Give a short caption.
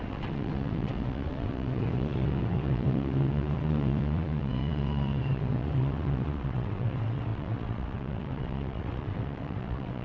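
Steady city traffic noise.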